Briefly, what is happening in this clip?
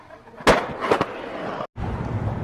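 Skateboard.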